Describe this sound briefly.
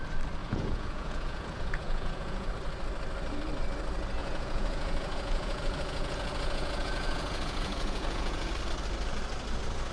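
A vehicle engine idling over a steady low rumble.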